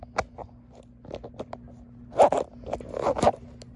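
Close handling noise from the recording device: a few sharp clicks, then two louder scraping rustles about two and a half and three and a half seconds in.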